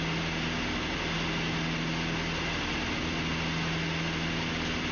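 Cabin drone of a Piper PA-30B Twin Comanche's twin four-cylinder Lycoming engines and propellers in flight, a steady hum whose pitch-tone swells and fades every couple of seconds as the two engines beat against each other.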